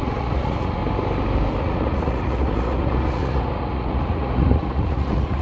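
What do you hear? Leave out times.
Motor vehicle driving along a concrete road.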